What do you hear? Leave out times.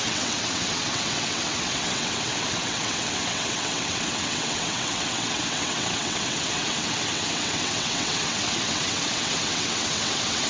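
Water pouring over a long, low stepped dam weir into the river below: a steady, even rushing that doesn't change.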